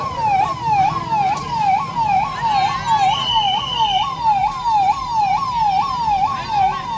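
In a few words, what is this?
ambulance siren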